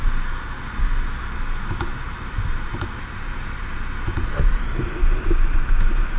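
Computer clicks at work: two single clicks a second apart, then a quick run of keyboard key presses as "mod 106" is typed, over a low steady hum.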